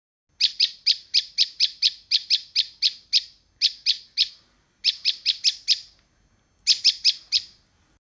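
Prinia (prenjak) calling: a loud, sharp note repeated about four times half a second in four runs with short pauses between them. About a dozen notes, then three, then five, then four.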